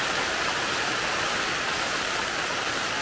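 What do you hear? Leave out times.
Steady hiss and rumble of a car driving along a wet dirt road, heard from inside the cabin.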